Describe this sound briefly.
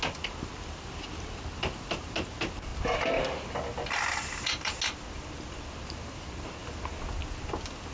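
Kitchen utensils and pots clinking and knocking: irregular sharp metallic clicks, some ringing briefly.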